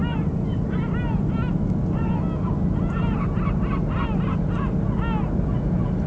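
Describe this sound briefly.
Barbary partridges calling.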